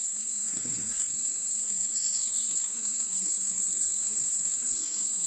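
Steady, high-pitched drone of a summer insect chorus, unbroken throughout.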